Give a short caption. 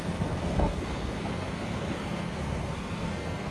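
A vehicle's engine humming steadily while driving, heard from on board along with wind and road noise.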